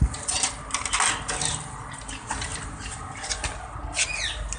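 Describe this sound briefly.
Wire-mesh cage door in a wooden frame being handled and shut: scattered clicks, knocks and metallic rattles of the mesh and frame.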